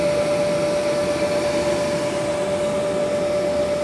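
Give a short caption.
Steady mechanical hum with one constant mid-pitched tone in it, like a fan or other running machine.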